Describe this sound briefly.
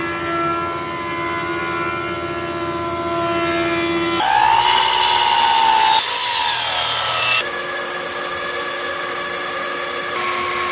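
Woodshop power tools in quick succession, each cut off abruptly.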